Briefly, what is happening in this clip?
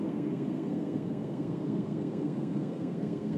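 Cabin noise of a Boeing 737-800 descending on approach, heard inside the cabin at a window seat beside its CFM56-7B turbofan engine: a steady low rumble of engine and airflow with a faint hum, unchanging throughout.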